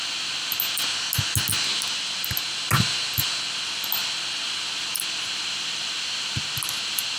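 Scattered clicks of a computer keyboard and mouse, bunched in the first half with a few more near the end, the loudest a little after two and a half seconds in, over a faint steady hiss.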